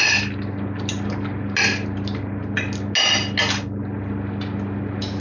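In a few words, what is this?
cutlery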